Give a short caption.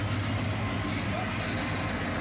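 Diesel-electric locomotive passing close at low speed.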